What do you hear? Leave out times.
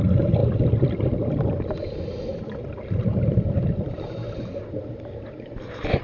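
Underwater scuba breathing.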